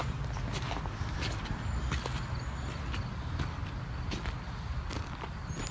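Footsteps on packed dirt: scattered soft crunches and clicks over a low steady rumble.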